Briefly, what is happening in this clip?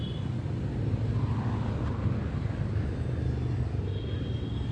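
Road traffic noise.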